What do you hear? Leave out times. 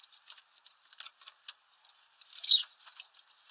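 Eurasian tree sparrows pecking and cracking sunflower seeds on a feeder tray: irregular light taps and crackles that come in short clusters.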